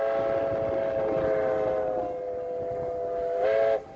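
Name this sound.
steam train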